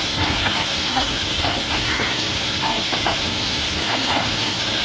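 Newborn pit bull puppies giving short, high squeaks now and then while they nurse, over a steady hiss.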